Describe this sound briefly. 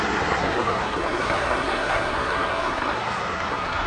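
Jet airliner engines giving a steady rushing noise.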